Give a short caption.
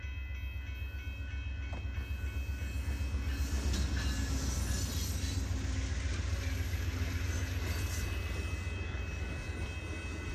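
Amtrak Texas Eagle passenger train approaching and rushing through a grade crossing.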